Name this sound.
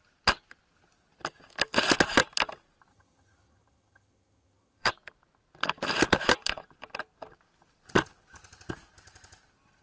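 airsoft rifle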